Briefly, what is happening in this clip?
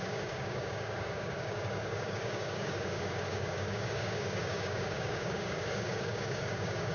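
Steady road and engine noise of a moving car, heard from inside the cabin.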